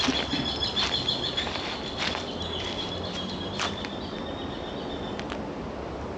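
Footsteps on dry leaf litter and twigs, a crackle or snap about every second, growing fainter as the walker moves away, over a steady high-pitched buzz that fades out near the end.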